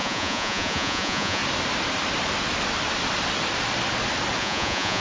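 Overflowing water rushing steadily.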